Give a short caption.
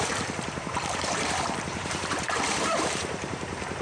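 Small engine-driven water pump running steadily, with repeated splashing and sloshing of someone wading and groping through shallow muddy water.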